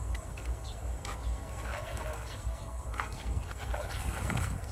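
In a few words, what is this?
digging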